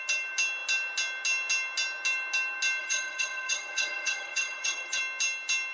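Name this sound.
crossing bell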